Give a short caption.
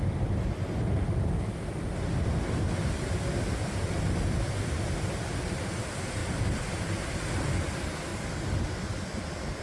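Gusty hurricane wind rushing through tall backyard trees, the leaves hissing, with the wind buffeting the microphone as a low rumble.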